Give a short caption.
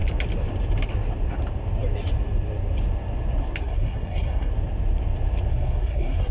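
Passenger train carriage running along the track: a steady low rumble with scattered small clicks, creaks and rattles.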